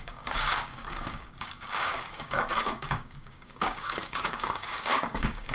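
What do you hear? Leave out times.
Hockey card retail boxes being torn open, with the packs crinkling as they are handled: irregular rustling, tearing and crackling.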